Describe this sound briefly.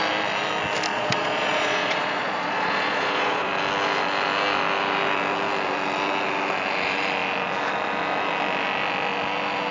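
Radio-controlled old-timer model airplane in flight, its motor droning steadily, the pitch drifting slightly up and down as it flies around.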